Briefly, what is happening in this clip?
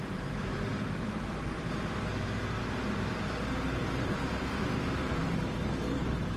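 City bus diesel engine heard from inside the cabin, running steadily at a low idle-like hum.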